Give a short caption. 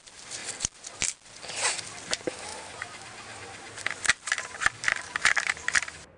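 Small metal fasteners (bolts, nuts and threaded rods) being handled and fitted by gloved hands, giving a dense, irregular run of clicks and clinks.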